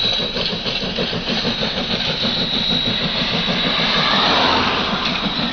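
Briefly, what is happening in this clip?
Steam locomotive hauling a train of carriages past at close range, its exhaust chuffing in a steady rapid rhythm over the rolling of the wheels on the rails.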